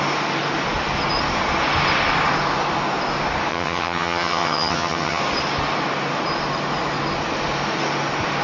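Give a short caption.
Boeing 787's Rolls-Royce Trent 1000 turbofans at taxi idle.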